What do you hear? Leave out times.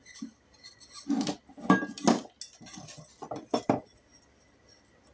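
Irregular metal clinks and knocks as a small single-phase exhaust fan motor is reassembled by hand, its rear metal end cover being fitted and seated onto the stator.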